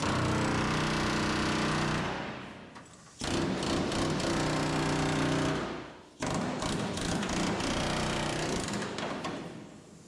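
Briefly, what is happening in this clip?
Pneumatic air hammer with a flat chisel bit hammering rapidly against the steel quarter panel of a 1967 Shelby GT500, chiselling the panel off along its seam.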